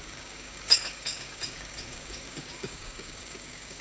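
Tableware clinking: one sharp clink about a second in, then a few fainter clinks and ticks, over faint room noise.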